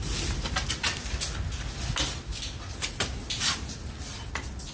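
Sharp metallic clicks and short scrapes as a stiff return spring on a drum brake's shoes is stretched and worked into its hole, the loudest click a little past two seconds in.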